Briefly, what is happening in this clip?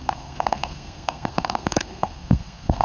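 Glass pipette dropper and small blue glass bottle handled up close to a plastic-wrapped microphone, making fast runs of light clicks and taps.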